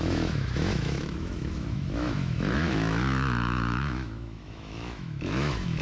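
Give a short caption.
Several dirt bikes ride past one after another in an off-road race. Their engines rev up and drop back as each rider accelerates through the trail section, swelling and fading with each pass.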